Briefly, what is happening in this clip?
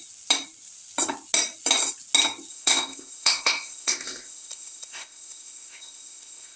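Onion slices sizzling in ghee in a pan while a metal perforated skimmer spoon stirs and scrapes them.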